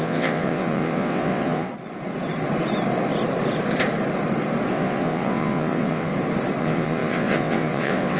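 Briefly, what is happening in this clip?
Street ambience bed.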